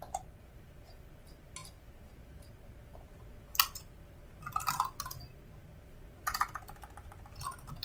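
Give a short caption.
Fingers typing on a low-profile chiclet computer keyboard.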